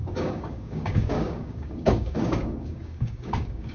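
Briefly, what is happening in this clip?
Handling noise.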